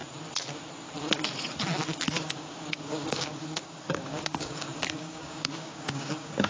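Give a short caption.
A dense colony of wild giant honeybees buzzing as one steady low drone, with many short sharp clicks and knocks scattered throughout.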